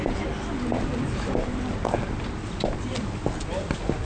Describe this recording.
jezt Kunst im Marzili 2011, Soundcheck und Sonnenbädeler und Vernissagler.innen in der Nachsaison. Der Nebel schwebt, die Sonne strahlt, der Rundgang kann beginnen.